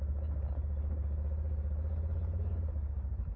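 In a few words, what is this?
vehicle engine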